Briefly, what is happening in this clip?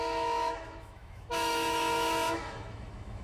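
Multi-tone air horn of an approaching ALCO WDM3D diesel locomotive sounding five blasts: two short, fainter ones.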